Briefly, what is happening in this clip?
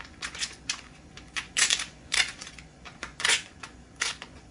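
Plastic packaging of a silken tofu tub crackling and crinkling as it is handled and peeled open by hand.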